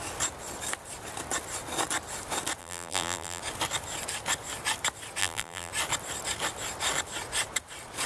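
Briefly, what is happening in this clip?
The spine of a Spyderco Bushcraft knife scraping along a wooden stick in quick, repeated strokes, shaving off fine wood curls for fire tinder.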